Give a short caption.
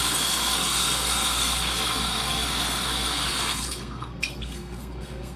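Bathroom sink faucet running, its water splashing into the basin.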